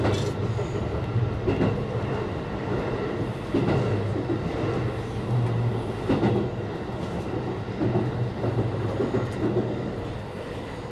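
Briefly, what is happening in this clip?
JR West 223 series electric train pulling away and accelerating. Its wheels clack sharply over points and rail joints, over a steady low running hum.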